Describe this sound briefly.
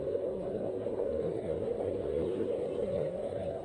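Paratrike's engine and pusher propeller running steadily in flight, a loud droning whir.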